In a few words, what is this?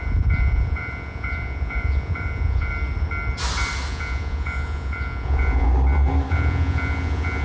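warning bell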